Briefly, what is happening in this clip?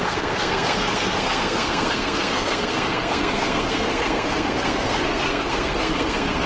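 Steady loud rush of wind and road noise, heard from a car driving alongside a moving steam-hauled train.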